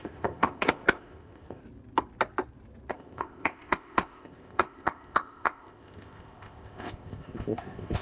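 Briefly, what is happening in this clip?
A hammer striking a wooden block held against a Honda B18C's head (valve) cover: about twenty sharp knocks in quick runs, to break the cover loose from its old gasket.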